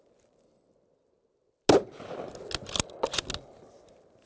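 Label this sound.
rifle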